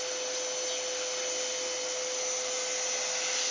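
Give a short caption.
Vacuum cleaner running steadily with a steady whine, its hose nozzle pressed to a hair dryer's rear air-intake vent to suck out the lint and hair clogging it.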